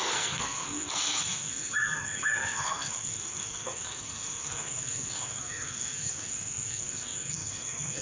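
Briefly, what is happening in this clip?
Rainforest insects droning steadily at a high pitch.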